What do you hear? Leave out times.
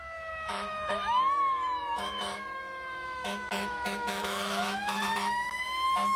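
Several emergency-vehicle sirens sounding together, overlapping wails that rise and fall.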